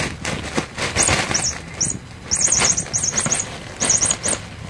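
Plastic bubble wrap crinkling and rustling as a cat paws and noses at it, with clusters of short high squeaks in quick runs from about a second in.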